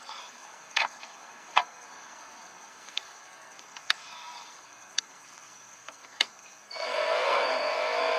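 Electric motor of a Raidentech Hydro Raido RC boat run up out of the water on the transmitter for about two seconds, a steady whine that starts and cuts off abruptly. Before it come a few scattered clicks from handling the battery connector and hull.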